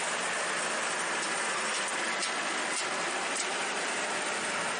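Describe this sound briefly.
Maxxi Bimo rice combine harvester's engine running steadily close by.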